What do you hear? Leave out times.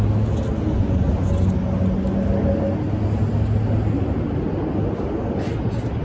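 A low, steady engine hum, the kind of rumble from motor traffic, running throughout.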